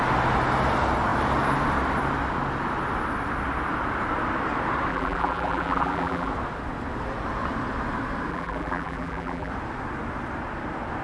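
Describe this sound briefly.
Road traffic on a multi-lane city street.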